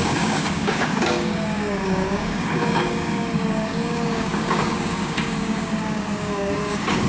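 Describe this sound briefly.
JCB backhoe loader's diesel engine running steadily while the backhoe arm swings and digs, its tone rising and falling with the hydraulic load. Sharp knocks come now and then.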